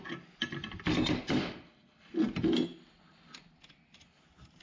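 Metal clanks and scrapes as steel brackets and bolts are handled and fitted onto a Nissan Leaf electric power steering column on a workbench. A few clusters of knocks come in the first three seconds, then only faint ticks.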